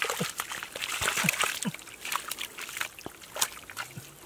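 Bare hands scooping and digging through wet mud and shallow muddy water, giving irregular squelches and splashes.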